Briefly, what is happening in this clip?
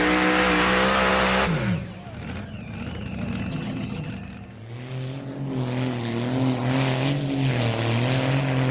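Big tractor-pulling engines running flat out under load. Several runs follow one another with abrupt cuts, each a loud, heavy engine drone; in the longest stretch the pitch wavers up and down as the engine labours.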